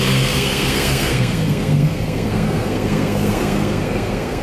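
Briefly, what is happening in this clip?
Road traffic at a bus terminal: city buses and cars running and creeping along in jammed traffic, a steady engine rumble.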